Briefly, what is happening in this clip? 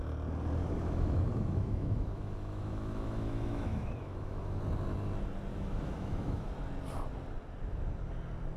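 Motorcycle engine pulling away and accelerating.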